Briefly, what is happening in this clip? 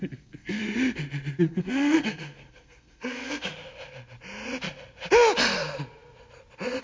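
A performer's voice making wordless sounds: gasps and breathy cries that glide up and down in pitch, in short broken bursts.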